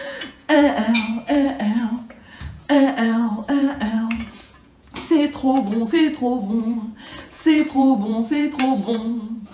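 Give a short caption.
A woman's voice humming a tune in short phrases, with brief pauses between them.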